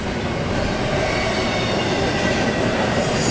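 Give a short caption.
Double-stack intermodal container train rolling past at speed: a steady rumble of steel wheels on the rails with clacking over the joints and faint, wavering high squeal from the wheels.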